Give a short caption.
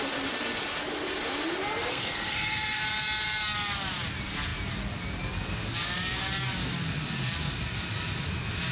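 A small handheld power tool's motor whining.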